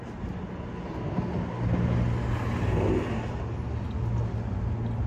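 Steady low hum of a running engine, with a swell of broader noise that rises and falls between about one and a half and three seconds in.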